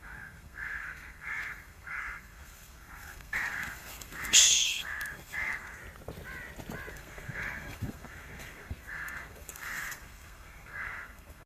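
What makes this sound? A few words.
animal call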